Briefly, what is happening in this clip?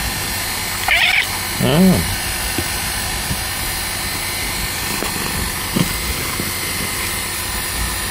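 Domestic cat giving a brief two-part meow while being stroked.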